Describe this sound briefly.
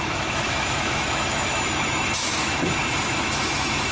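Semi truck's diesel engine running steadily while the air system hisses in several short bursts.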